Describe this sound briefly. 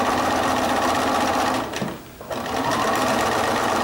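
Bernina sewing machine stitching a quarter-inch seam through paper-pieced fabric, running in four stretches with short stops between, its whine wavering as the sewing speed changes.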